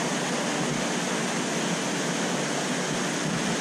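Steady, even rushing hiss of background noise in an aquarium room, such as water circulation and air handling, with no distinct events.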